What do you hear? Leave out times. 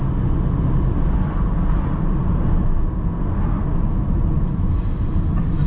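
Car cabin noise while driving: a steady low road and engine rumble, the engine note shifting as the car slows.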